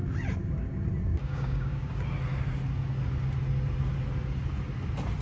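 Steady low rumble of a vehicle running, with a steady low hum joining about one and a half seconds in.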